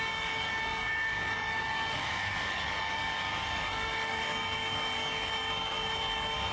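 Steady mechanical hum with a high, even whine, unchanging throughout.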